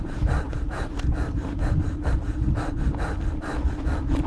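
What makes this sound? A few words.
breathing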